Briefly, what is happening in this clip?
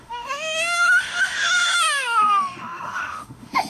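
A toddler screaming and crying in long, high wails, two of them.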